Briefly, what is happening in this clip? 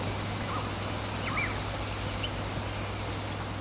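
Steady background hiss with a low hum, and small birds chirping now and then.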